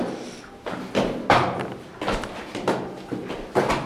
Nocé, France - Manoir de Courboyer
Enregistrements de pas dans les escaliers du manoir, Zoom H6